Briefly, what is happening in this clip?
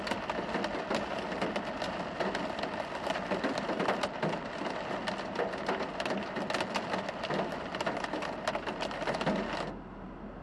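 Hail mixed with heavy rain pelting the car's roof and windshield, heard from inside the car.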